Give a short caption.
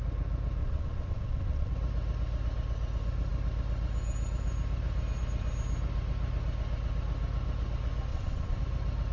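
Car engine running and road noise while driving through city streets, heard from inside the car as a steady low drone.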